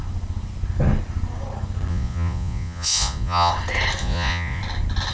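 A person's soft, broken muttering over a steady low hum, with a sharp hiss about two and a half seconds in.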